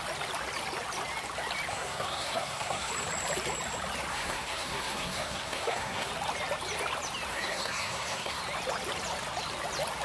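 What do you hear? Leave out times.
Steady trickling of running water, like a small stream, with a few faint high chirps now and then.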